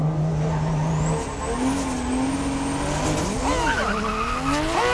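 Porsche 911's flat-six engine revving as the convertible speeds up. Tires squeal near the end as it swings in toward the cyclist.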